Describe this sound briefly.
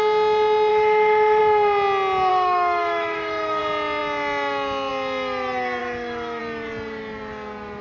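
Two E57 electromechanical motor sirens sounding one blast of the German fire-alarm (Feueralarm) signal.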